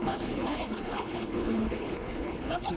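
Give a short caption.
Indistinct chatter of several passengers on a metro platform, over a steady low hum.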